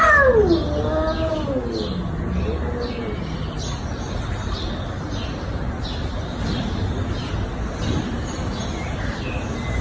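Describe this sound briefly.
A domestic cat meowing.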